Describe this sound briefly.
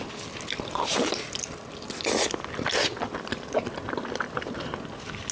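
Close-miked chewing and biting of braised pig's trotters: an irregular run of sharp mouth clicks and smacks.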